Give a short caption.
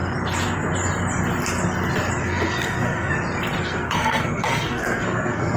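Metal spoon and fork clinking on a ceramic plate during eating.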